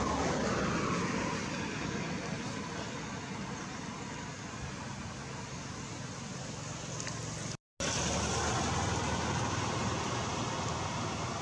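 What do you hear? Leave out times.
Road traffic going by: a steady background of vehicle noise.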